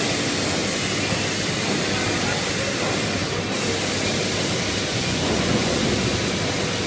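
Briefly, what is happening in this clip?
Crate tipper with hydraulic lift cylinders and its hopper elevator conveyor running.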